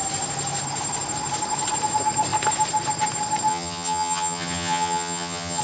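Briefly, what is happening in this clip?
Outdoor tree ambience: a hooting call repeated in a long series.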